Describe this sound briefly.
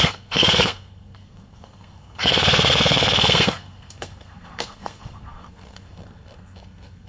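G&G M4 airsoft electric gun firing full-auto.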